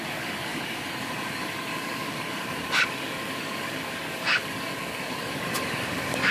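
A magpie giving three short, harsh calls a second or two apart, over a steady background rumble, with a sharp click just before the third call.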